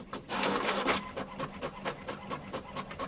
Sound effects > Objects / House appliances
HP Printer - Printing 3
Recorded on TASCAM - DR-05X; My HP printer at home, printing.
print, printer, hp, printing